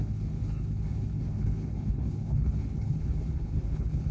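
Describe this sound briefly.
A large engine running steadily beside a moored ship, a low rumble with a steady hum.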